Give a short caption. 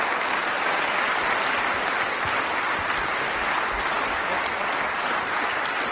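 Concert audience applauding: dense, sustained clapping.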